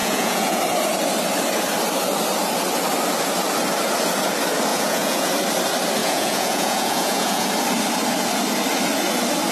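Water jet from a remote-controlled fire water monitor spraying at full flow: a steady hiss of rushing water and spray.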